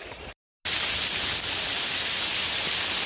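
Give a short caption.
Steady rush of falling water at Lulumahu Falls.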